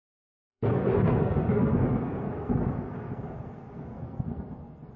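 A thunderclap: a sudden crack about a second in, followed by a long rumble that slowly fades away.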